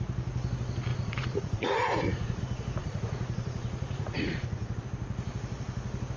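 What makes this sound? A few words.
elephant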